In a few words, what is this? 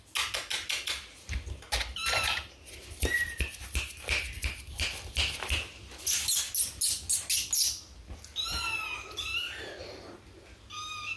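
kitten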